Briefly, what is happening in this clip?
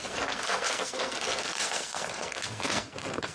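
Paper takeaway bag and aluminium foil wrapping rustling and crinkling in irregular bursts as delivered food containers are unpacked by hand.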